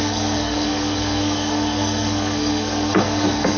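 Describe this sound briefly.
Steady low electrical hum over faint hiss.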